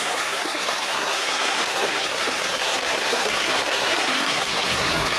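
Shallow seawater washing over and around rocks: a steady rush of water speckled with many small splashes.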